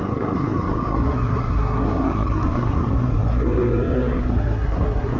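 LML Star (Indian-built Vespa PX) scooter engine running steadily while riding, with a continuous low rumble.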